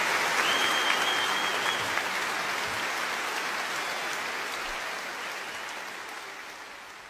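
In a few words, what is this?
audience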